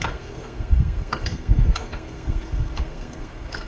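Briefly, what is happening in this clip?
Irregular small clicks and taps as gloved hands work at a car battery and its fittings.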